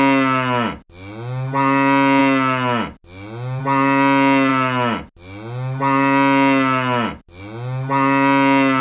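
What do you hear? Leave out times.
Domestic cow mooing.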